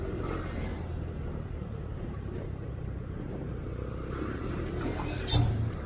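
Motorcycle riding at night: a steady low rumble of engine and road and wind noise. About five and a half seconds in, a short loud burst of noise cuts through.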